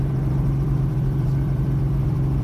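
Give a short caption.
Helicopter running steadily, heard from inside the cabin: a loud, constant low hum that does not change.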